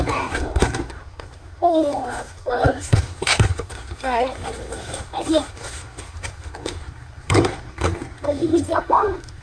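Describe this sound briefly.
A basketball bouncing on hard ground in single, irregularly spaced thuds, about a dozen in all, with children's voices in between.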